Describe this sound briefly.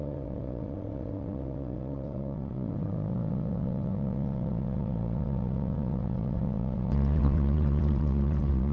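A small boat's motor running steadily as a narrow wooden boat moves through the water.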